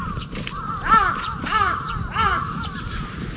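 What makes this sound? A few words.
bird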